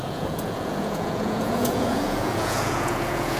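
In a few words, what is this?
truck engine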